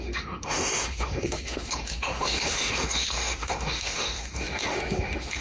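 Close-miked chewing of saucy spicy squid and noodles: a run of wet smacks and small clicks from the mouth, with a short louder noise about a second in.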